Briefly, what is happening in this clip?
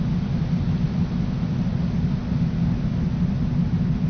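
Steady low rumble of a vehicle in motion.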